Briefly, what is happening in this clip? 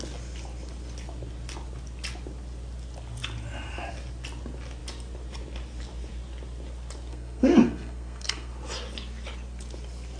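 A person biting and chewing crispy deep-fried pork.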